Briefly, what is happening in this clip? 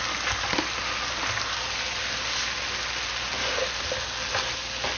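Tempeh and tofu sizzling in sauce in a non-stick pan as they are stir-fried, with scattered clicks and knocks from the stirring utensil against the pan.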